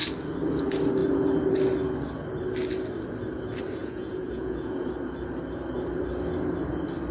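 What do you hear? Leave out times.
Steady high-pitched chorus of night insects, with a low hum beneath it and a few sharp clicks.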